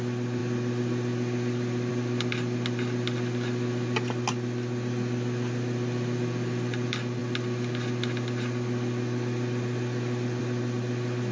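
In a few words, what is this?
machine hum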